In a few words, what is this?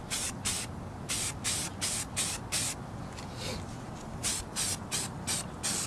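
spray can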